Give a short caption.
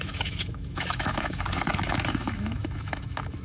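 Woven bamboo fish trap being shaken and emptied: scattered rustling and tapping.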